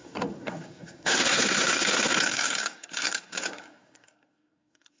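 3/4-inch-drive impact wrench with a 1 5/16-inch socket hammering on the rusty nut of a truck's steering drag link ball joint. After a few knocks as the socket goes on, there is one long burst of rapid impacts of about a second and a half, then two short bursts.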